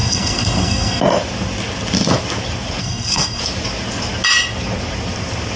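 Kitchen knife chopping green onions on a plastic cutting board: four separate knocks about a second apart, the last with a short metallic ring.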